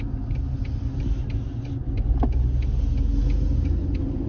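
Steady low road and engine rumble heard inside the cabin of a Mercedes-Benz E350 (W211) sedan while it is being driven.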